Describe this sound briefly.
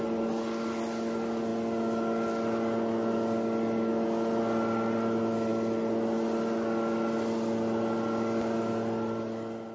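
Echo PB-770H backpack leaf blower's two-stroke engine running steadily at high throttle, with the rush of air from the blower tube as it pushes a pile of wet leaves.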